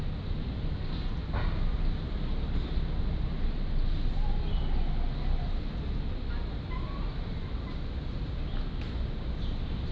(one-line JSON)
{"title": "龍圖公園, Taipei City - in the Park", "date": "2015-06-04 16:32:00", "description": "in the Park, Bird calls, Chat", "latitude": "25.03", "longitude": "121.54", "altitude": "20", "timezone": "Asia/Taipei"}